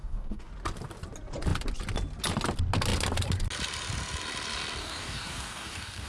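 Wind rumbling on the microphone with knocks and rattles aboard a fishing boat; then, about three and a half seconds in, the steady hum of a corded electric fillet knife running as it slices fillets from bass.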